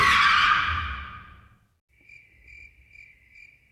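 A long breath blown out through pursed lips, fading away over about two seconds. Then a cricket chirps steadily, about two or three chirps a second: the stock 'crickets' cue for an awkward silence.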